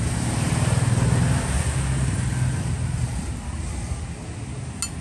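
Low rumble of a passing motor vehicle, swelling about a second in and easing off after about three seconds, with two sharp clicks near the end.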